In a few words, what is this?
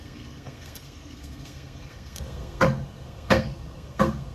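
staff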